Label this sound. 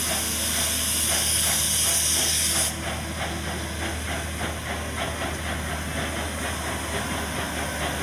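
steam locomotive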